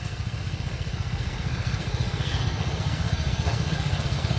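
Motorcycle engine running with a low, pulsing rumble that slowly grows louder.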